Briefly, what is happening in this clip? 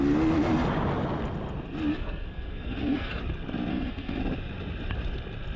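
Dirt bike engine being ridden hard.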